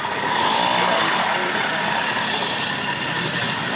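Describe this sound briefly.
A vintage moped's two-stroke engine idling steadily.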